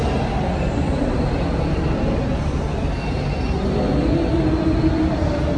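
Steady low rumble and hiss of a large indoor space, with faint, indistinct wavering tones in the background.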